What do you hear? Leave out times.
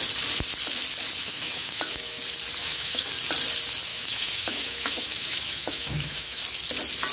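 Sliced red onions and garlic sizzling in hot oil in an aluminium wok.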